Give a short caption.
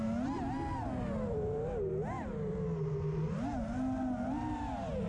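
Onboard sound of a 5-inch FPV racing quadcopter's Lumenier 2206 2350KV brushless motors spinning HQ 5040 three-blade props: a buzzing motor whine that rises and falls in pitch with the throttle.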